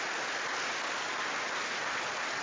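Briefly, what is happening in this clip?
Large audience applauding: steady, sustained clapping from a crowd.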